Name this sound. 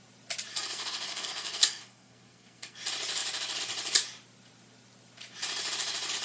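printing calculator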